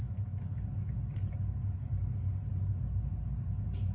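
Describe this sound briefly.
Steady low machine-room rumble, with a few faint clicks from the keys of a Danfoss refrigeration controller's keypad being pressed to turn the main switch on.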